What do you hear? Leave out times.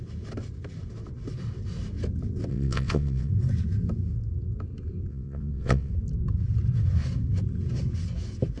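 A plastic oil jug's lid being handled and fitted back on, giving scattered sharp clicks and knocks over a low rumble that swells and fades.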